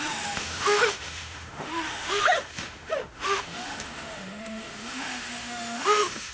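Jetboat engine running and revving up and down as the boat passes, its pitch climbing sharply on several bursts of throttle, each with a rush of noise.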